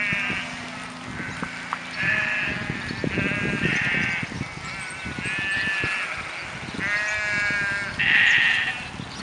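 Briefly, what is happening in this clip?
A flock of sheep bleating, many calls one after another and overlapping, some with a wavering, quavering pitch.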